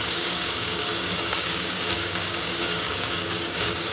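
Steady sizzling hiss from a kadai heating on a gas stove.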